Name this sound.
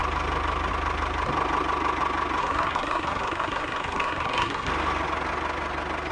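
engine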